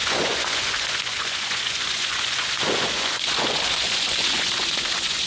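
Splash pad ground jets spraying water that splashes down onto the pad, a steady rain-like hiss.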